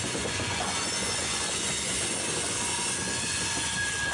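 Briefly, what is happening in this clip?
Freight train of hopper cars rolling past steadily, wheels clicking over the rail joints with a thin, faint wheel squeal.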